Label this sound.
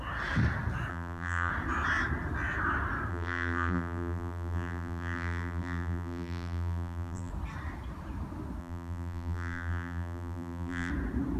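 rook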